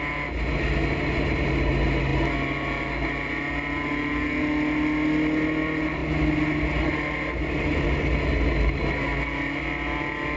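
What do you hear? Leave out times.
Vintage race car's engine heard from its own open cockpit at racing speed: the pitch climbs slowly as it pulls through the gears, drops off into the corners and rises again.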